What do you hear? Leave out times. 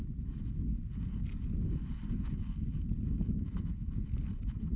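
Wind buffeting the handlebar-mounted GoPro's microphone: a loud, continuous low rumble that surges and dips unevenly.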